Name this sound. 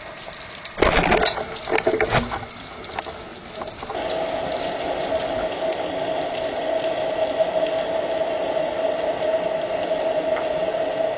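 speargun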